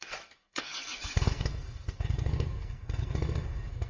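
Motorcycle engine starting: a few short bursts at first, then it catches about one and a half seconds in and runs with a loud, deep, fast-pulsing rumble.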